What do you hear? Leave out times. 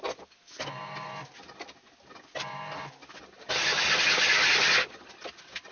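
Metal workshop parts clinking and knocking as a motorcycle cylinder is handled and set up under a drill press with a cylinder hone.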